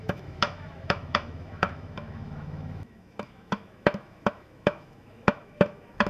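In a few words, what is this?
ticking sound effect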